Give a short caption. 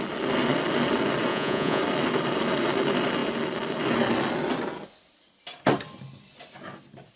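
Hand-held gas torch burning with a steady hiss.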